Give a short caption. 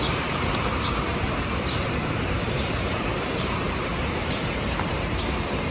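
City street ambience: road traffic running past.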